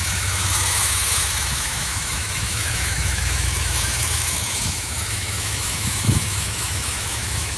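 Garden hose spray nozzle on its shower setting, spraying water over plants in a steady hiss. A single soft knock about two-thirds of the way through.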